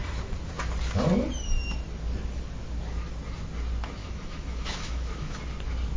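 A hardcover picture book being handled and opened, with faint rustles and taps of the cover and pages over a low steady hum. About a second in comes a short rising sound, then a brief high squeak that dips slightly in pitch.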